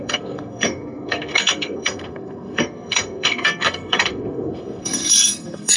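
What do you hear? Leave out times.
Hand wrenches working the nuts on a motorcycle exhaust bracket: a run of sharp metallic clicks and clinks, several in quick succession.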